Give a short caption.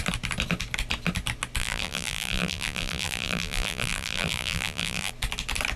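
Kzzi K75 Pro mechanical keyboard with stock Kzzi Eternal tactile switches and PBT keycaps being typed on fast and continuously.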